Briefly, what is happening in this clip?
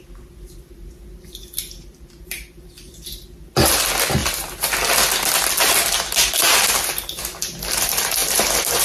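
A clear plastic parts bag full of plastic building bricks, crinkling and rustling as it is opened and handled, with the loose bricks shifting and knocking inside.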